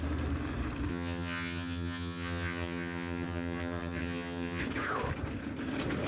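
Santa Cruz Hightower LT mountain bike descending dirt singletrack at speed: tyres rolling over packed dirt and loose rock, with frequent clicks and knocks from the bike over bumps, under heavy wind noise on the camera microphone. A brief falling squeal sounds a little past halfway.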